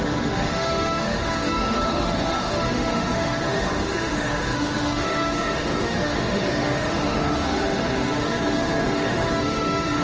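Electric hair clippers buzzing steadily as they cut short hair on the side and back of a head.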